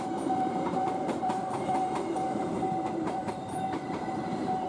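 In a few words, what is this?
passing train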